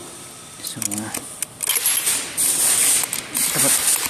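A loud, steady hiss, like a spray, starts about two seconds in, with a few scattered clicks in it.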